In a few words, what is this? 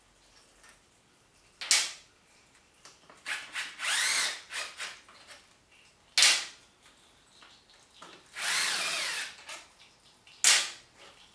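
drill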